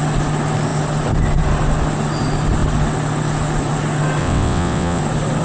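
Steady low electrical hum and a faint high whine over general background noise, with a couple of soft knocks about a second in.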